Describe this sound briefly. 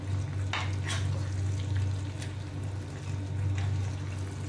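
Chicken pieces cooking in thick, oily masala gravy in a pan over a very low gas flame, with a quiet frying sizzle. A spoon scrapes and taps against the pan now and then as masala is spooned over the pieces. A steady low hum runs underneath.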